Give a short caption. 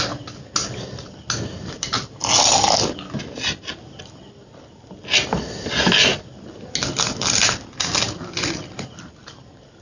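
Chewing and crunching of crisp pani puri shells.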